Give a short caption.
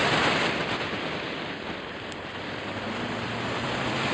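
Car being driven hard, heard from on board: the engine note climbs as it accelerates, under a loud rushing of wind and road noise.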